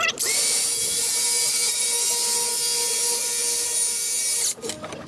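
DeWalt FlexVolt cordless circular saw starting up about half a second in and ripping lengthwise through a kiln-dried hardwood noggin. It makes a steady, high-pitched whine for about four seconds, then stops near the end.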